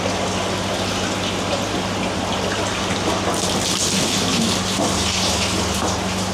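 Water trickling and splashing in a koi pond, over a steady low electrical hum from pond equipment. A brief louder splash comes a little past halfway.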